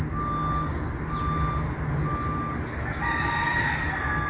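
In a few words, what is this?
reversing alarm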